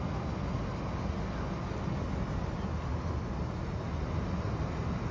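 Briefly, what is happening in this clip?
Steady low rumble of a crane's engine running while the crane holds the weight of a ship's yard.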